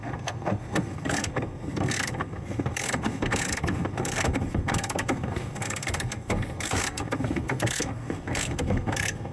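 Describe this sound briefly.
Socket ratchet wrench clicking in quick runs with short pauses, fastening the steering shaft U-joint to the steering column shaft.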